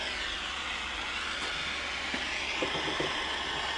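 Aero acetylene soldering torch burning with a steady hiss whose pitch sinks and then rises again as the gas valve on the back of the handle is turned, tuning the flame toward a clean blue burn.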